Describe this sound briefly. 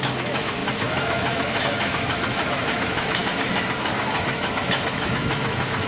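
Steam traction engine running steadily: a fast, even mechanical beat over a constant hiss of steam.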